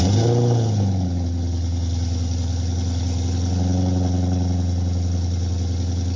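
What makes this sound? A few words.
car engine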